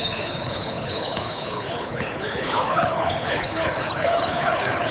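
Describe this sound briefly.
A basketball bouncing on a hardwood gym floor, with the voices of players and spectators in the background, echoing in a large gym.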